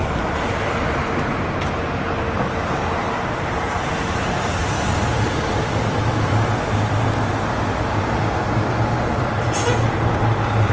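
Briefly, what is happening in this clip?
City street noise and the low rumble of the fire engine's diesel engine as it pulls out.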